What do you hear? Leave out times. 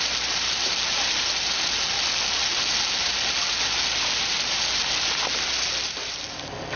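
Water running from a faucet into a sink.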